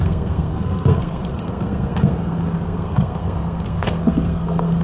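Scattered small clicks and taps, four or five in all, from a knife and gloved hands skinning the base of a turkey tail fan on a plastic sheet, with a low steady hum behind.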